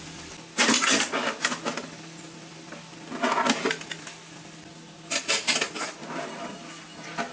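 Aluminium foil baking trays being slid out of a countertop oven, with the foil crinkling and the wire rack rattling in three short bursts, the first and loudest about a second in. A faint steady hum runs underneath.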